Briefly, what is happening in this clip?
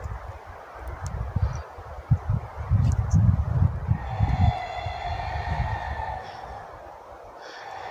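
Screams of an unseen creature in the woods.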